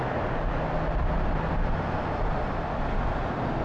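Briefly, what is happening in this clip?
Road traffic noise: a steady wash of passing vehicles with engine hum rising and falling.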